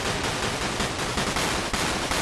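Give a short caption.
Loud, heavily distorted audio from a layered remix of a Japanese emergency-alarm video: many stacked copies smear into a steady wall of harsh noise with a fast, dense crackle and no clear alarm tone.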